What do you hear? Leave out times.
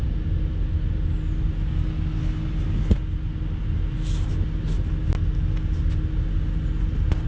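Car running, a steady low rumble with a constant hum, and a few faint clicks.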